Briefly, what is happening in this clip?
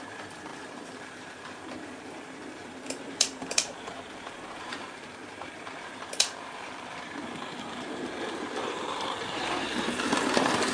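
OO gauge model locomotives running on the layout: the whirr of their small electric motors and wheels on the rails, swelling several times as trains pass close by. Several sharp clicks cut through it.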